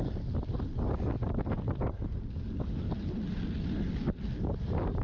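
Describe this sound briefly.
Wind buffeting the microphone of a cyclocross bike being ridden, with frequent knocks and rattles as the bike jolts over rough ground.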